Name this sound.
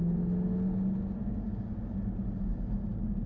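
car engine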